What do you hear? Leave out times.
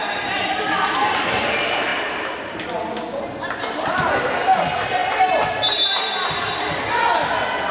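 Volleyball play in an echoing gym: a series of sharp ball hits from the serve and the rally. Players and spectators shout and cheer throughout.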